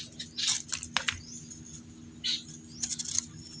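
Short, scattered rustles and crackles of fresh coconut-leaf strips being bent and woven by hand, over a faint steady low hum.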